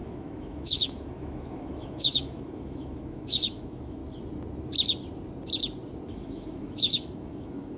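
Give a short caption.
Sparrow chirping.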